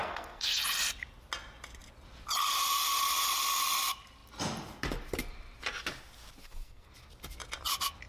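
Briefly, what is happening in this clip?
About eight short bursts of aerosol cleaner spray hissing into BMW S54 VANOS solenoid valves, each starting and stopping sharply and some carrying a whistling tone, with small clicks between them as the valves are switched open and closed to flush them clean.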